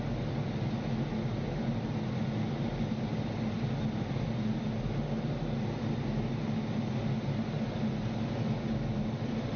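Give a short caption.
Indian Railways diesel-electric locomotive engine running steadily at its top speed of about 1070 RPM during a shed speed test: a loud, even drone.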